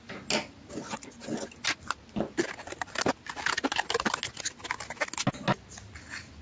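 Scissors cutting a circle out of a sheet of paper: a run of short, irregular snips.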